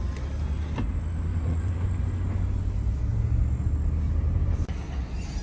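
Steady low rumble of a pickup truck's engine and tyres heard from inside the cab as it drives slowly, with a single sharp click about a second in.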